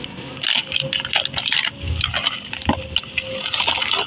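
Foil snack packet crinkling as it is shaken out, with light corn puff balls tumbling into a cardboard box in irregular little rustles and crackles, one louder rustle about a second in.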